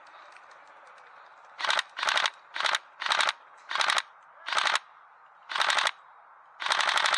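Airsoft rifle firing eight short full-auto bursts of rapid shots, starting about one and a half seconds in, the last burst the longest.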